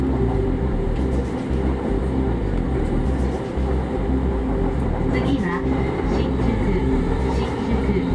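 JR Yamanote Line commuter train running on its rails, heard from inside the carriage: a loud, steady low rumble, with a voice heard behind it.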